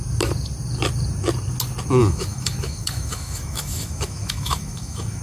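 Close eating sounds: irregular wet mouth clicks and smacks of someone chewing grilled squid, over a steady low hum. About two seconds in comes one short wavering vocal sound that falls in pitch.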